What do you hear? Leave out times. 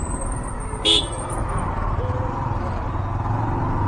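Motorcycle engine running steadily at low speed, heard from the rider's seat with road noise.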